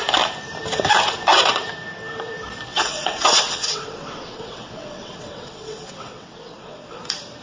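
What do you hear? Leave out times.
Hands handling a filled rubber balloon and scissors cutting into it.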